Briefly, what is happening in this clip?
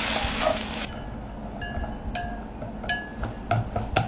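Shredded chicken floss being stir-fried in a hot pan: steady sizzling.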